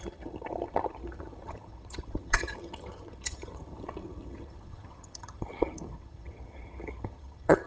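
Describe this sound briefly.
Close-miked mouth sounds of a person eating spicy instant noodles: a slurp.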